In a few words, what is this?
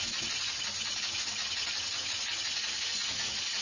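stovetop cooking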